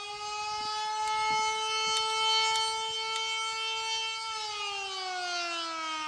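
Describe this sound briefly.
Canadian Federal Signal Model 2 outdoor warning siren sounding the attack signal in a test.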